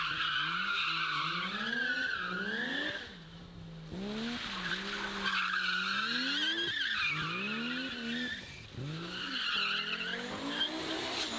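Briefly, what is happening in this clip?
Drift cars on wet asphalt: an engine revving up and down again and again while the tyres squeal.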